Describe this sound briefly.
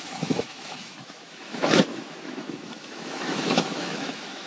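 Wind buffeting the microphone over the scrape and hiss of riding across snow.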